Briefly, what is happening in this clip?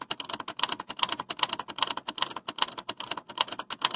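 Push-button switches of a Marantz 1122DC amplifier clicking rapidly as they are pressed back and forth, working freshly sprayed contact cleaner over the switch contacts.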